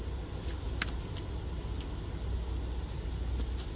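Steady low rumble of a semi truck's diesel engine idling, heard inside the cab, with a few light clicks over it.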